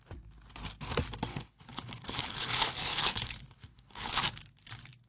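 Wrapping being torn and crinkled off a 2020 Bowman Draft trading-card box as it is opened. The tearing comes in several short spells, with a longer one about one and a half seconds in.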